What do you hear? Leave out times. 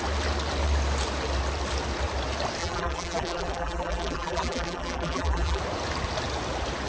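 Shallow stream rippling steadily over rocks in a riffle, with a low rumble underneath through the first two-thirds.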